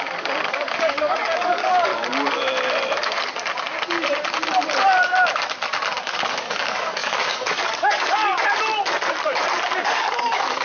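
Crowd of spectators shouting and calling while Camargue horses' hooves clatter on tarmac and people run alongside, giving a dense run of sharp clicks under the voices.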